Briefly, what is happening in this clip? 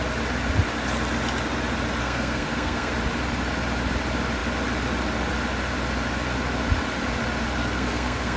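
Steady low hum of room tone with a few faint ticks.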